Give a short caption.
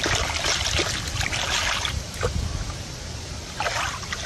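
Water splashing in three spells, the first the longest.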